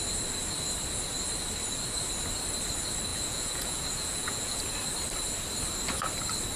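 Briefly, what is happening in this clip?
Sharp clicks and taps of tools and wire being handled on the workbench.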